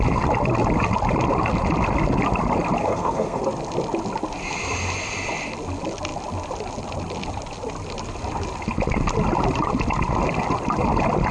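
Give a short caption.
Scuba diver breathing underwater through a regulator.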